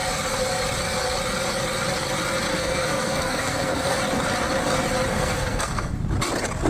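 A motor running steadily at a constant pitch, cutting off about five and a half seconds in, followed by a short louder rustle near the end.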